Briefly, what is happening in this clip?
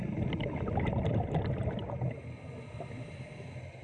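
Scuba diver breathing through a regulator underwater.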